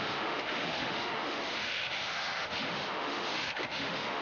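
Sci-fi special-effect roar: a loud, steady rushing noise, with a few sharp crackles about two and a half and three and a half seconds in as sparks shower.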